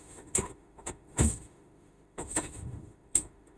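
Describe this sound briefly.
Water lines of a Pfister Ladera widespread faucet being handled and pushed into its push-to-click plastic spout connector: irregular clicks and rustling of the hoses.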